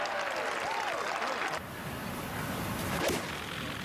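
Gallery cheering that cuts off abruptly a little under two seconds in. About three seconds in, a single sharp strike as a golf club hits the ball on a full swing.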